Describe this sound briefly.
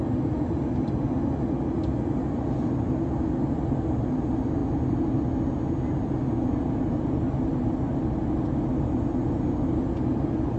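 Cabin noise of a Boeing 737 MAX 8 in its climb-out, heard from a window seat beside its CFM LEAP-1B turbofan engine: a steady, loud roar of engine and airflow.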